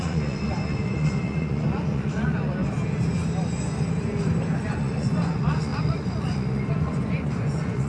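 Steady low hum of an airliner cabin, with faint voices of other passengers talking over it.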